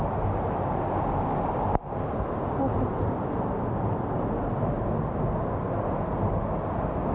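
Steady low rumbling noise, with a sudden brief dip about two seconds in.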